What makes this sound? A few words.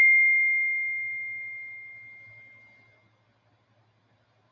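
bell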